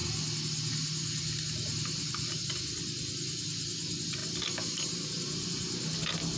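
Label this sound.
hand tool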